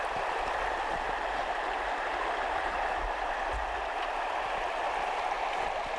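Mountain creek running over rocks: a steady, loud rush of water, with a low rumble underneath.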